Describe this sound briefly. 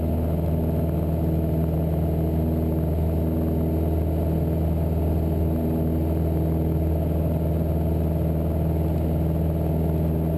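Piper PA-28-181 Archer II's four-cylinder Lycoming O-360 engine and propeller running steadily at climb power, heard loud from inside the cockpit as an even, unbroken drone.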